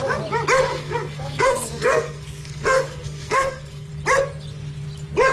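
A dog barking repeatedly, about eight short sharp barks, spaced roughly half a second to a second apart.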